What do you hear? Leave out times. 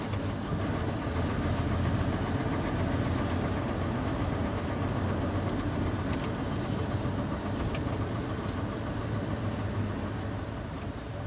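Truck engine running steadily at low speed, heard from inside the cab as the truck rolls through a slow turn.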